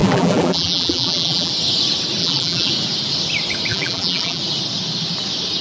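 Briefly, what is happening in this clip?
Outdoor ambience: short bird chirps, some in quick little runs, over a steady high-pitched hiss.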